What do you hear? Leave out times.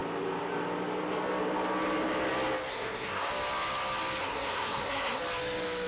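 Drag boat's engine running hard across the water.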